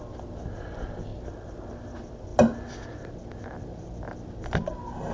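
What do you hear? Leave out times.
Kitchen utensils and a frying pan being handled: four knocks and clatters.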